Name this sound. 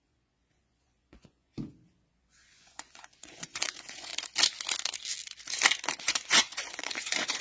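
card pack wrapper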